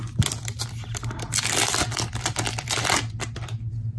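Foil Magic: The Gathering booster pack wrapper being torn open and crinkled, a dense crackling for about three seconds, then fainter handling of the cards.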